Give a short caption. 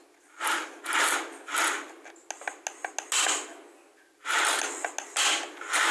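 A toy excavator's small electric gear motors whirring in short stop-start bursts as the arm and bucket move, with sharp clicks from the plastic gearing in between.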